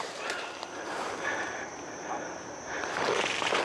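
Steady high trill of insects, crickets, in the woods. About two and a half seconds in, rustling of movement through brush and leaf litter grows louder, ending in a quick run of sharp clicks or snaps near the end.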